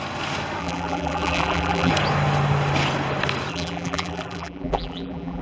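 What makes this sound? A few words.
gear handling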